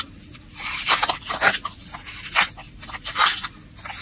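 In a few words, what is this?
scissors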